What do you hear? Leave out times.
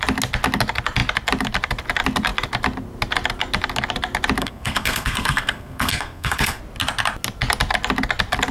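Typing on a SteelSeries Apex M800 mechanical keyboard with linear, non-clicky QS1 switches.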